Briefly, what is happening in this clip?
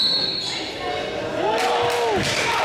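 Basketball being dribbled on a gym floor, with scattered voices of players and spectators echoing in the hall.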